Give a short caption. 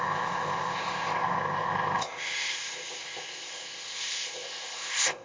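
An airbrush spraying dark green paint, hissing in stretches with several short breaks as the trigger is let go and pressed again.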